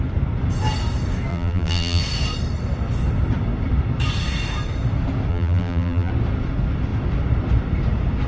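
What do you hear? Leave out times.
Freight train of open coal wagons rolling past: a steady low rumble of wheels on rail.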